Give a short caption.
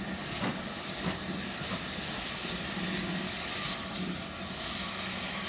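Great Western steam locomotive moving off with a steady hiss of steam from its open cylinder drain cocks.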